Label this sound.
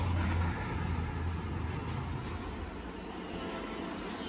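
vehicle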